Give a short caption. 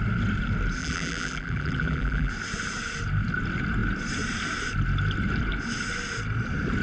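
Underwater sound during a dive.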